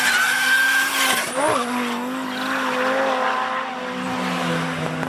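Race car engine running at high revs, with tyres squealing as the car drifts. The engine pitch dips briefly and picks up again about one and a half seconds in.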